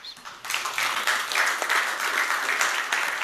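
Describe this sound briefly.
Audience applauding.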